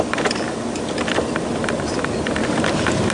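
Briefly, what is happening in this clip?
Road and engine noise heard inside a taxi's cabin as it drives, with a scattering of sharp, irregular clicks.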